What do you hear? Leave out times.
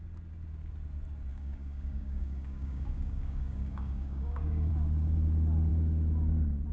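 Several sports and classic car engines running and revving as the cars pull away one after another.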